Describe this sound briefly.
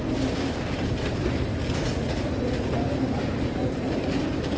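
Shopping cart being pushed across a glossy tiled floor, its wheels rolling and rattling steadily.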